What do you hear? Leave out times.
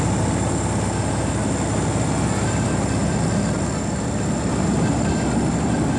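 Farm machinery engine running steadily.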